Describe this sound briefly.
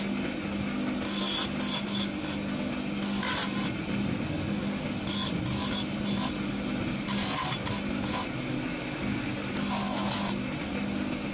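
Spinning abrasive grinding wheel with a steady hum.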